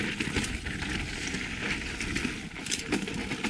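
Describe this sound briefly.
Mountain bike riding fast down a dry dirt and stone singletrack: continuous wind rush on the rider's camera and tyre noise on the trail, with frequent knocks and rattles as the bike hits bumps and rocks.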